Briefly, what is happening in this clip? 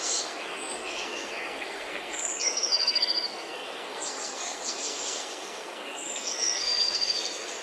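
Songbirds chirping and calling: many short, high chirps and quick falling whistles repeating throughout, over a steady low hiss of outdoor ambience.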